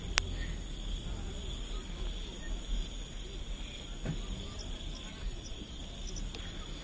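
A steady high-pitched insect chorus, an even buzz, with faint murmuring voices and a low rumble under it. There is a sharp click about half a second in.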